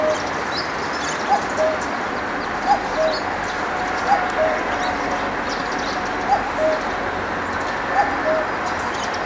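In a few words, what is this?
cuckoo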